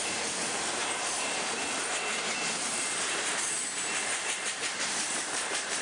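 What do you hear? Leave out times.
Freight cars of a mixed train (grain hoppers and tank cars) rolling past at track speed: a loud, steady clatter and rumble of steel wheels on the rails, with a thin high steady tone running through much of it and a few sharper knocks.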